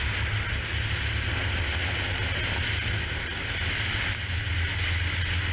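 Racing kart engine running flat out, a steady low drone with constant wind and road hiss, heard from the kart's onboard camera.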